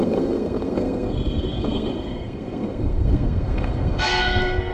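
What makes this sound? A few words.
church bell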